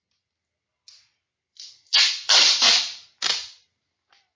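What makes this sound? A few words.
packing tape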